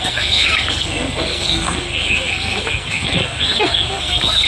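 Outdoor ambience: small birds chirping here and there in short, scattered calls over a steady low background hum.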